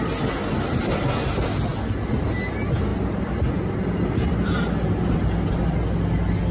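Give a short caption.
NJ Transit multilevel passenger cars rolling past close by.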